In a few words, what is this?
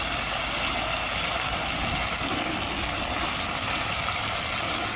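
cooking curry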